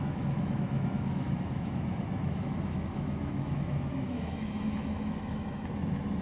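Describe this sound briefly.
A NABI 40-foot transit bus's Cummins ISL9 diesel engine and ZF Ecolife automatic transmission, heard from on board while running steadily.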